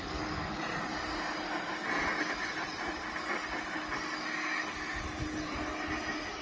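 Cordless battery-powered air blower running steadily, a rush of air with a faint motor whine, blowing dirt away from the spark plug holes; it winds down near the end.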